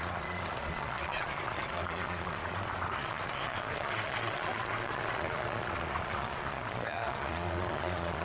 Corner of Holly and Railroad, Bellingham, WA, USA - Passersby
First installment of my project to document the sounds of Bellingham.
This is right at the hub of downtown Bellingham. just passersby.